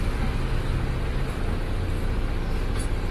Next to the pier, In the bus station, Traffic Sound, Hot weather